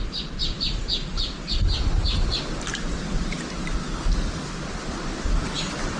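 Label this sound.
bird, water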